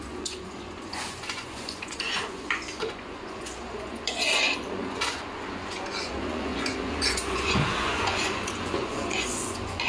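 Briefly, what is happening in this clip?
Eating sounds.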